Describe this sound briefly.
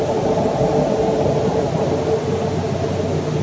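Unexplained steady drone, described as haunting and almost choral-like, picked up by a cell phone microphone: a dense low rumble with one steady hum-like tone above it, holding an even level with no change.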